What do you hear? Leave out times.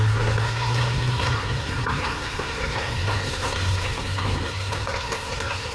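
Chicken pieces frying skin side down in hot oil in a Dutch oven: a steady sizzle with scattered crackles and pops as the skin browns.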